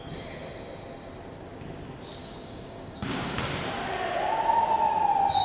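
Indoor volleyball play in an echoing gym: the ball is struck hard a little past the middle. A long raised shout follows, trailing off slightly at the end.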